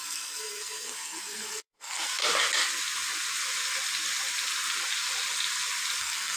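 Onion-tomato masala sizzling steadily in an aluminium kadai, with a spatula scraping and knocking against the pan a few times just after the sound drops out briefly about two seconds in.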